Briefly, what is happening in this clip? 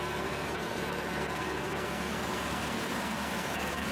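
Tractor engine running with the PTO engaged, turning a PTO shaft that drives a right-angle gearbox, with a steady whine.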